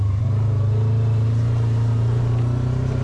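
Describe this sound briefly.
Vehicle engine running steadily while riding, the revs rising and easing a few times.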